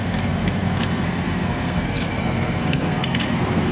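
A heavy-duty padlock being fitted to a semi-trailer's rear door latch: a handful of light metallic clicks and clinks over a steady engine hum.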